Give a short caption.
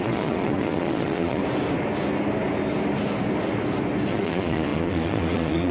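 MTR Tsuen Wan Line M-Train (Metro-Cammell electric multiple unit) heard from inside the carriage, running through the tunnel and pulling into a station. There is steady wheel-on-rail and running noise with a steady hum under it.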